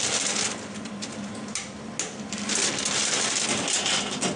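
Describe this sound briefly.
Hard berlingot boiled sweets clattering and scraping against stainless steel as they are tipped and stirred by hand, with many sharp separate clicks of sweets striking the metal.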